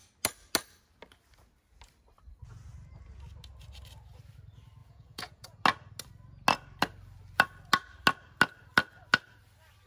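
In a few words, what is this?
chopping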